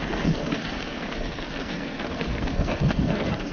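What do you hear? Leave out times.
Mountain bike tyres rolling over loose gravel and stones, a continuous crunch peppered with many small clicks and rattles, over a low rumble.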